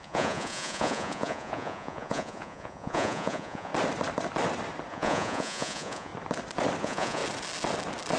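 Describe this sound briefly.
Astra Martian Attack multi-shot firework cake firing.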